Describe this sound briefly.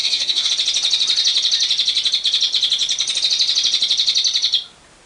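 Lovebird singing 'ngekek panjang'.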